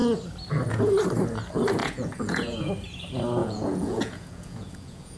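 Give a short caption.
Repeated short animal calls, pitched and wavering, coming in several separate bouts.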